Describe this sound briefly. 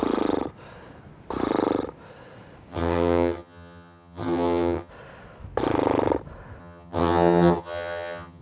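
A rock climber breathing hard under strain.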